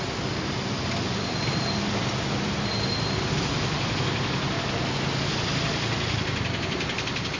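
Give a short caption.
Steady road traffic in a jam: car and bus engines running and tyre noise.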